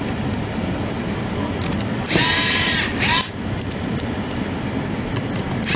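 Pen-style electric precision screwdriver driving small screws into a laptop's hinge: two short runs of a high motor whine, the first about two seconds in and lasting about a second, the second near the end.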